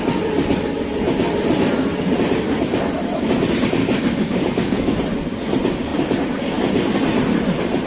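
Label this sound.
train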